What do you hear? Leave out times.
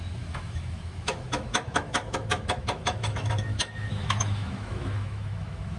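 Stick (arc) welding on a cracked truck chassis rail.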